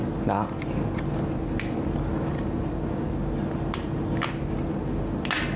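Plastic retaining clips of a Nokia Lumia 930's back cover snapping loose as the cover is pried off the phone's body: about four sharp, separate clicks spread over several seconds.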